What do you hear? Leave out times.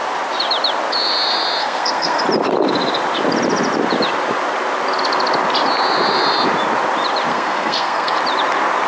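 Small birds singing in short repeated chirping phrases over a steady outdoor wind hiss.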